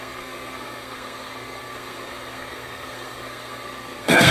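Steady electrical hum, a mains-type hum of several even tones over a light hiss. Near the end it is cut into by a short, loud sound.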